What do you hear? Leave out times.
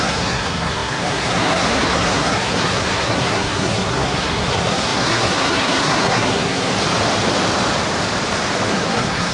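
Ocean surf.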